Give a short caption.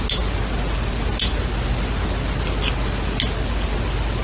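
Western Electric 30C lock being picked with a pick and tension tool: sharp, separate metallic clicks from the lock's works and the tools in the keyway.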